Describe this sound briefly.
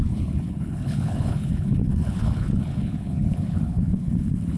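Uneven low rumble of an ultra-large container ship and its harbour tug under way on the water.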